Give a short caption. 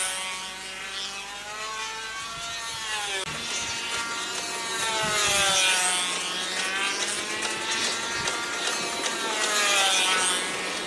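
A small engine droning.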